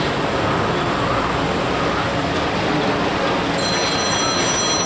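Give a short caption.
Steady rushing background noise of a busy street food stall.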